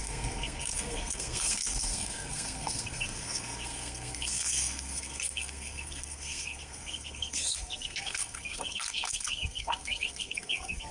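Hen clucking among her chicks, with short chick peeps and sharp clicks thickening toward the end. A low steady rumble runs under the first half.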